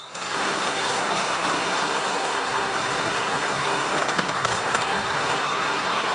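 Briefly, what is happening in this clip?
Polly 5 5-inch gauge live-steam locomotive running, a steady noisy rush of exhaust and wheels on the rails.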